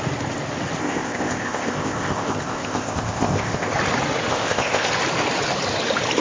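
Shallow rocky burn flowing over stones: a steady rush of running water.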